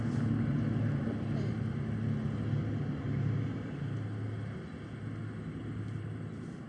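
Steady low rumble with a hiss, easing off somewhat in the second half.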